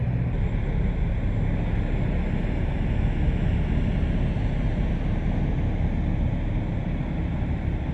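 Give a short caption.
Heavy diesel vehicles idling.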